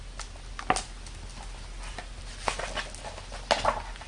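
Pages of a picture book being turned and the book handled: a few soft paper rustles and taps, the sharpest about a second in and a small cluster near the end.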